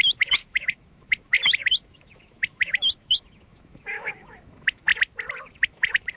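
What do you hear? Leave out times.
Quail calling: short, sharp, high notes repeated rapidly in clusters, with brief gaps between runs and calls overlapping at times.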